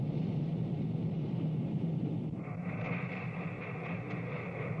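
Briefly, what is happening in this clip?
Union Pacific Big Boy 4-8-8-4 articulated steam locomotive working a heavy freight train.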